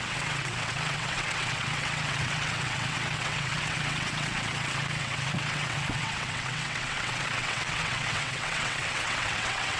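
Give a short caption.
Heavy tropical rain falling steadily on grass, palm leaves and a concrete footpath, a constant even hiss.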